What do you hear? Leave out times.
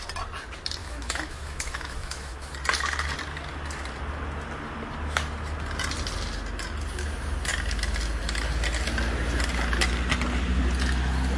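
Aerosol spray-paint can hissing in short bursts, among many small clicks and knocks of cans and tools handled on a wooden table.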